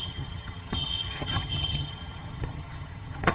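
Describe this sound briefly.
A cardboard camera box being opened by hand: the already-cut lid is lifted and the cardboard handled.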